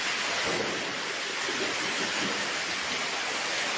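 Heavy rain pouring down, a loud steady hiss. About half a second in, a low rumble comes in under it and lasts a few seconds.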